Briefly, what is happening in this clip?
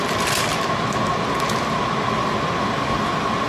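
Plastic pasta bag crinkling.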